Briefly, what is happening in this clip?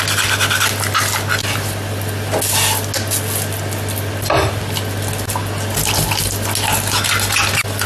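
Knife filleting a European sea bass on a plastic cutting board: scattered sharp knocks of the blade and fish against the board.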